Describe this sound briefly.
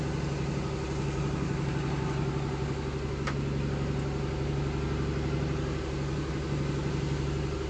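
Small fishing boat's engine running steadily under way, with water rushing past the hull.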